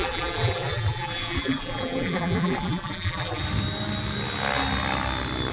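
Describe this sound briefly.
Thunder Tiger E620 electric RC helicopter flying on a 6S LiPo: a steady high motor whine over the whir of the rotor blades.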